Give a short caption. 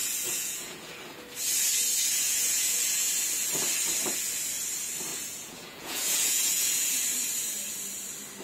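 Mouth-inflating an inflatable tiger pool toy: long steady rushes of breath blown through its valve.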